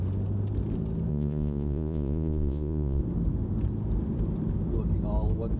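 Car engine and road noise heard from inside the cabin as the car drives on through an intersection: a steady low drone with an engine hum.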